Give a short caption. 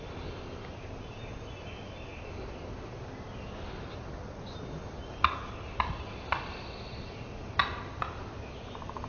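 Wild turkeys calling.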